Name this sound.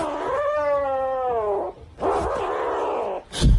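cat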